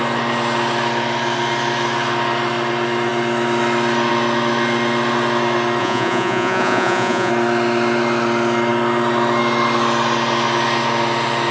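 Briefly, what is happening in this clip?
Leaf blower running at a steady speed.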